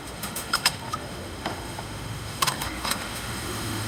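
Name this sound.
pancake mold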